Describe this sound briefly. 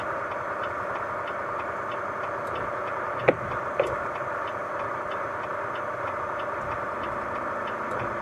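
A vehicle running with a steady hum.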